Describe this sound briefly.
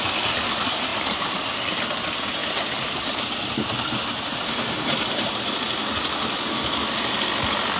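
OO gauge model trains running on the layout's track: a steady whirring of small electric motors and wheels.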